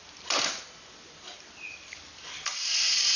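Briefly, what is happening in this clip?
Mamiya RB67 medium-format camera firing, giving sharp mechanical clicks of mirror and shutter: one click.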